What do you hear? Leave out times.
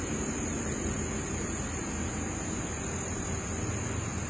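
Steady outdoor background: a continuous high-pitched insect trill over a constant hiss and low rumble.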